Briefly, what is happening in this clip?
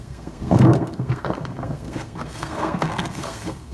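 A sponge squeezed and kneaded by hand in a bowl of thick shaving-cream foam.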